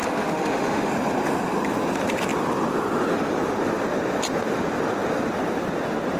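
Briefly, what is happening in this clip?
Steady rush of river water pouring over a dam, with a few faint clicks.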